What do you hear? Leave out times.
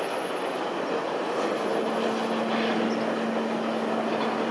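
GWR 2-8-0T tank steam locomotive hauling a train of coaches: a steady running rumble of engine and wheels.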